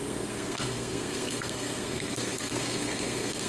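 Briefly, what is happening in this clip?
Bacon strips frying in hot fat in a pan: a steady sizzling hiss with scattered sharp pops of spattering grease.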